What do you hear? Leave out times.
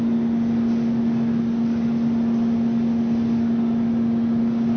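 Steady machine hum at one constant pitch over a hiss of workshop noise, with a few faint clicks.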